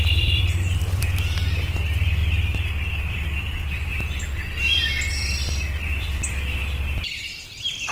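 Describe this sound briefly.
Small birds chirping and calling over outdoor ambience.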